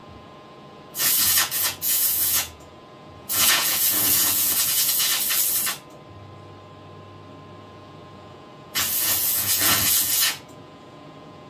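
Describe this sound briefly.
Carbon arc lamp being struck again and again.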